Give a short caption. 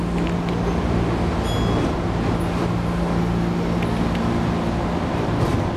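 JR 205 series 1000-subseries electric train running, heard from inside the passenger car: a steady rumble of wheels on rail with a low, even hum and a few short clicks.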